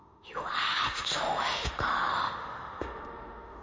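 A person whispering loudly and breathily for about two seconds, starting about half a second in, with a few sharp clicks near the end.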